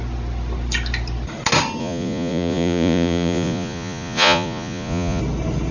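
Two sharp metallic clicks from a tabletop gas stove and its saucepan, the first followed by a soft hiss of the lit burner flame at medium heat; a few faint ticks come just before the first click.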